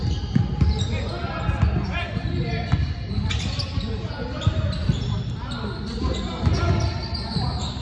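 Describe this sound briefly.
A basketball dribbled on a hardwood gym floor in repeated bounces during play, with players' voices calling out. The sound echoes in a large gym.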